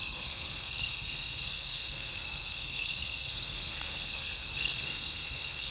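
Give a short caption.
Steady high-pitched insect chorus.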